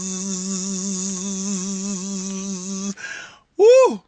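A man humming one steady low note, a buzzing hum that imitates the vibration of a high-voltage transformer. It stops about three seconds in, and near the end a short, loud vocal cry rises and falls in pitch.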